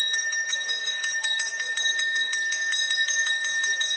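A temple bell rung rapidly and continuously, about six strikes a second, each strike clanging on the same steady ringing tone.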